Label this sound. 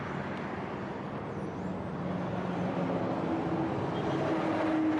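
road traffic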